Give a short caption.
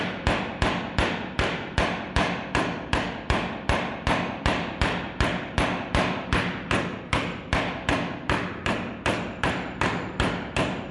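Hammer tapping a new 6602 ball bearing into the bearing seat of a ceiling fan's cover.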